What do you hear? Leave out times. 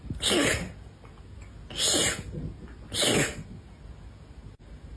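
A string of short, sharp sneezes.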